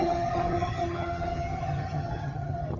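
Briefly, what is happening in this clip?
Slinky Dog Dash roller coaster train launching.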